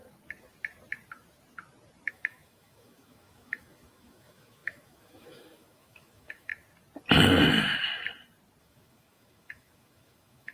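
A man's loud breathy exhale into the microphone, about a second long, a little past halfway. Scattered faint clicks are heard around it, mostly in the first half.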